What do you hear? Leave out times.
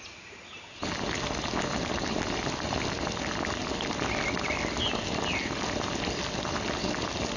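Birds chirping in short high bursts over a quiet outdoor background.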